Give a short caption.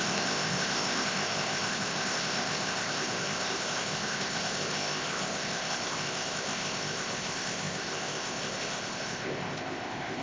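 2000 W Denaliweld Jet handheld laser welder running a weld along an 18-gauge stainless steel corner.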